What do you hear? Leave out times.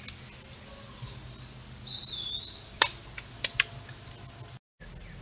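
Summer woodland ambience: a steady high insect drone.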